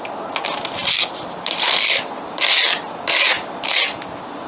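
Short scraping and rubbing strokes from a gloved hand working a fresh cement patch, about five in quick succession in the second half.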